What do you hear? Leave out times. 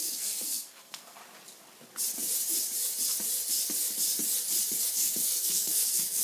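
Hobby servo motors of a small four-legged walking robot whirring and chattering as its legs move.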